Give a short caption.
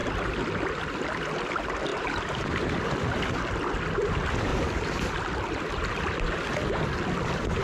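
Steady outdoor river ambience: water flowing and lapping with a little wind, over small rustles and clicks of gloved hands handling fishing line.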